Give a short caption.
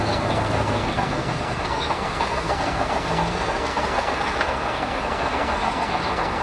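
Diesel engines of heavy earthmoving machinery, a Shantui bulldozer and dump trucks, running steadily.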